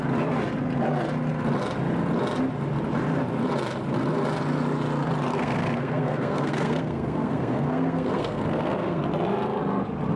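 Several vintage race car engines idling and blipping their throttles as the cars roll off one after another. The pitch wavers and shifts throughout.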